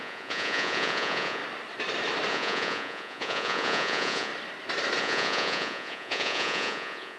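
Amtrak Superliner bi-level passenger cars rolling past, their wheels making a rhythmic clatter that surges about every second and a half. The noise fades out near the end as the last car goes by.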